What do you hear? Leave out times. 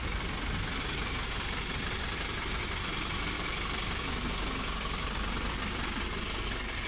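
Yuchai diesel engine of a 150 kW generator set running steadily at constant speed.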